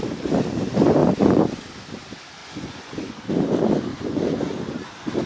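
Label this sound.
wind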